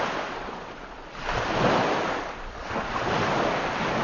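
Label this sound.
waves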